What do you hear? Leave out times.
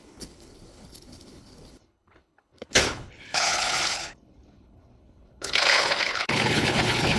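A string of short kitchen sounds with gaps between them: liquid pouring, a thick sauce being stirred, and other handling noises.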